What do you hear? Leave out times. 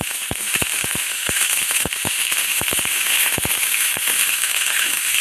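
Ginger paste and whole spices sizzling in hot oil in a nonstick wok, a steady frying hiss.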